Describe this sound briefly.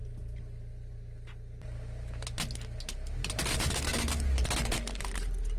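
Car tyre crushing hard plastic toys.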